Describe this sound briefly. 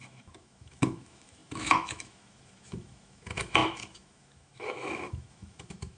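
Kitchen knife cutting peeled raw potatoes into chunks on a wooden cutting board.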